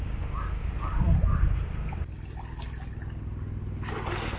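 Water sloshing and splashing as people wade through a shallow muddy canal, with a louder burst of splashing near the end.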